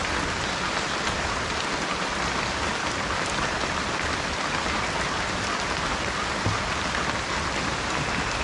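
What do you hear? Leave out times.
Steady rain falling on dense leafy foliage, an even hiss of drops without a break.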